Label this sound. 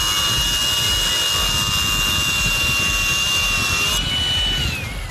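angle grinder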